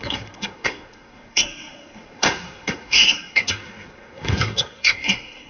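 Badminton rally: rackets striking the shuttlecock in a string of sharp smacks, about five or six over the few seconds, with brief high squeaks from shoes on the court.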